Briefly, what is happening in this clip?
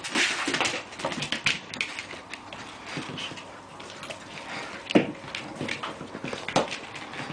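An American Staffordshire Terrier puppy pushing and gnawing a large chew bone on the floor: irregular scraping and clicking.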